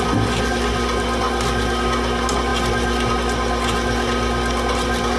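KitchenAid stand mixer motor running steadily on low speed, its beater turning through a stiff butter-and-sugar frosting. There is one light knock near the start and a few faint ticks.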